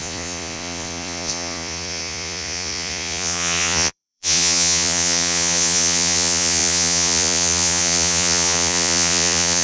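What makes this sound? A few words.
wind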